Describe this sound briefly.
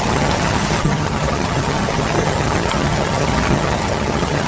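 Heavy rain beating down, heard from inside a car, over a steady low hum.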